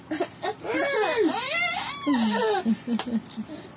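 A young child's high-pitched squeals and laughter while being tickled, ending in a quick run of short laughs about three seconds in.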